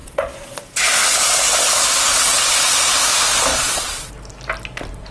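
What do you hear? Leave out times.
Butternut squash and oregano frying in a stainless steel pot, stirred with a wooden spoon: a steady sizzle and scraping.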